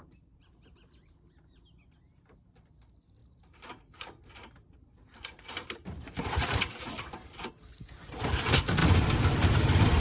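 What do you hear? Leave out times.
Predator 420cc single-cylinder engine on a Mudskipper mud motor being started: a few short bursts as it turns over.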